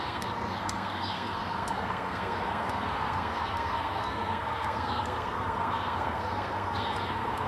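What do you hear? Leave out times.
Horse walking on soft arena dirt, its hoofbeats quiet and muffled, with short high chirps throughout.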